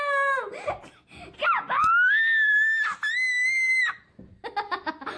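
A young girl shrieking with laughter: a long held "aah" at the start, a very high squeal from about one and a half seconds in to nearly five, then fast giggles near the end.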